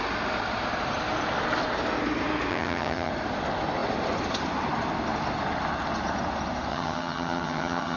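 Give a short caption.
Diesel engine of a loaded dump truck running as it creeps along a dirt road, the low engine note shifting a few times, with the hum of road traffic behind it.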